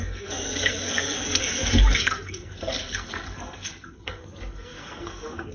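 Dishwasher just started on its eco programme, water rushing in as it begins to fill, fading after about three seconds. There is a dull thump about two seconds in.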